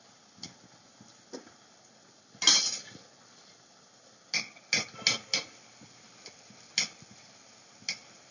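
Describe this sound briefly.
Metal spoon stirring, scraping and clinking in a cooking pan over a steady frying sizzle.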